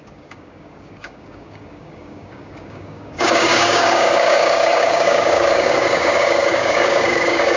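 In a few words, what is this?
grinder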